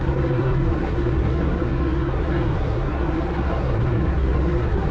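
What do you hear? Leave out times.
Open car ferry's engines running steadily under way: a constant low drone with a steady hum.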